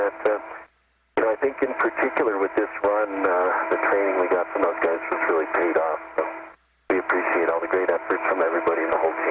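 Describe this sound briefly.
Speech over a spacewalk radio loop.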